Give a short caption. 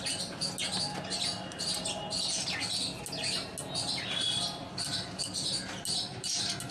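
Metal spoon scraping and clicking against a steel plate as it spreads thick lentil paste over taro leaves, in short irregular strokes.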